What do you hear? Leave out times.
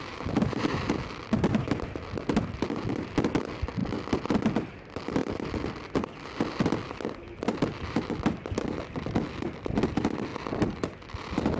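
Aerial fireworks display.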